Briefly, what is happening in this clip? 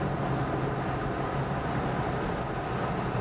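Steady car road noise heard from inside the cabin while driving at speed: tyre and engine hum under a steady rush.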